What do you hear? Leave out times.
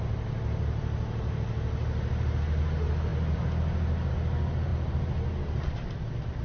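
Scania OmniCity double-decker bus under way: a steady low diesel engine drone with road noise, swelling and easing as the bus speeds up and slows.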